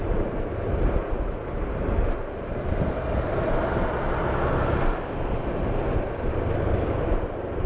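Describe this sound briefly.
Kawasaki Versys 650 parallel-twin engine running at road speed under wind noise on the microphone. Late on, the engine note climbs as the bike accelerates.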